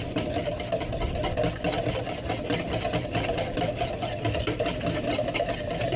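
Wire whisk beating eggs and milk in a stainless steel bowl: a rapid, rhythmic clatter of the wires against the metal.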